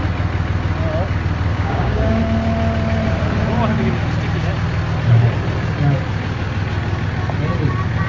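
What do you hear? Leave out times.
Four-wheel-drive truck engine running steadily at low revs, a constant low drone.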